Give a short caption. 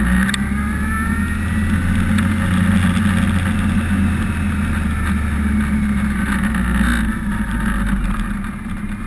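A few knocks and clicks.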